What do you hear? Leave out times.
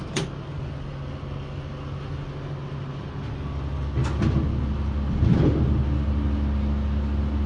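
Dover hydraulic elevator making a trip between floors.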